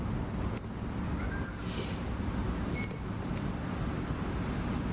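Steady low rumbling background noise, with a few brief high chirps about one to four seconds in.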